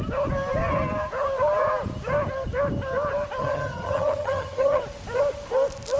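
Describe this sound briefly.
Beagles baying as they run a track.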